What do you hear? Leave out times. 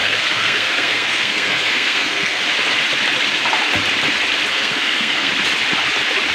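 Steady, even hiss of forest background noise.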